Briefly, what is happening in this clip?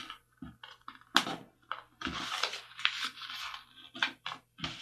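A paper airplane wing being folded and creased by hand: faint crinkling and rustling of paper.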